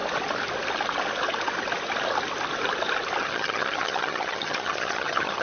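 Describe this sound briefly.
Small mountain stream trickling and splashing over a low cascade between rocks, a steady, even flow of water.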